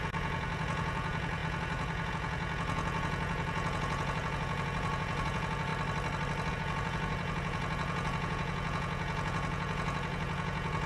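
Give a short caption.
An engine running steadily: an even mechanical hum that holds the same pitch and loudness throughout.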